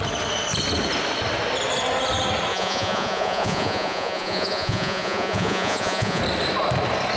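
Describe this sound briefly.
Basketball bouncing on a hardwood court, with players' voices, in a large, echoing hall.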